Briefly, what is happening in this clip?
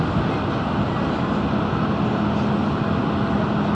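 Steady din of city traffic and construction machinery with a low hum.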